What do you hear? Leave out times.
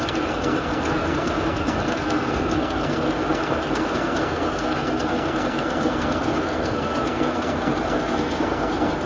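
Threshing machine belt-driven by a steam traction engine, running steadily: a continuous mechanical clatter over a steady hum.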